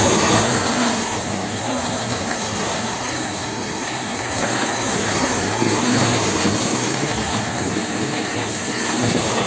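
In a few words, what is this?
sea waves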